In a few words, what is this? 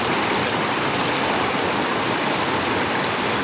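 river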